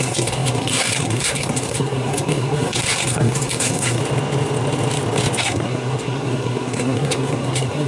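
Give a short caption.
A table knife scraping as it spreads cream cheese on thin toasted bread, with scattered light clicks, clinks and taps against a plastic plate, over a faint steady hum.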